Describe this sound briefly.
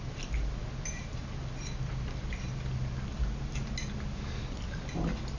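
Close-up chewing of fried potatoes, with a metal fork clicking and scraping on a plate many times.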